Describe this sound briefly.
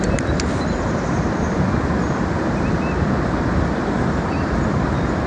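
Steady rushing of creek water flowing past a concrete spillway.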